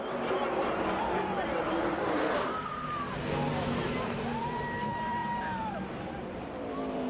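Several V8 stock-car engines running at racing speed, with a swell of noise about two and a half seconds in as the field passes.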